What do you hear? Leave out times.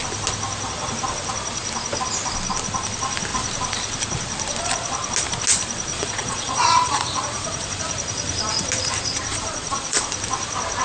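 A few sharp clicks.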